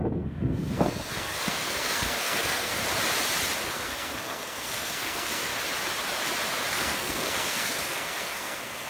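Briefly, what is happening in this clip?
Sea waves washing against a rocky shore.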